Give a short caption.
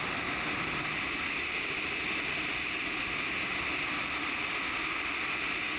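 Steady rush of airflow over an RC scale ASH 25 sailplane and its onboard camera while on aerotow.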